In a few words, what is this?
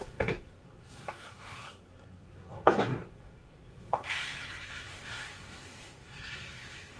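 robot motor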